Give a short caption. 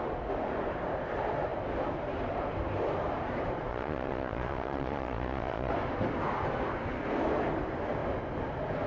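Freight train of high-sided box wagons rolling past close by: a loud, steady rumble of steel wheels on the rails that keeps on without a break.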